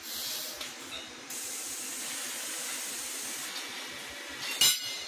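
Compressed air hissing from a robotic CNC tube-bending cell: a short blast, then a longer one of about two seconds, over a steady machine hum. About four and a half seconds in comes a sharp metal clank, with a lighter click just after.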